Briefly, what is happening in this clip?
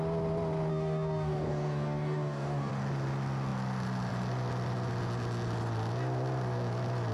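Polaris RZR side-by-side's engine running as it drives a dirt track.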